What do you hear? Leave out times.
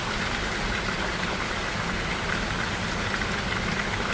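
Steady rush of a mountain river flowing, an even hiss of running water.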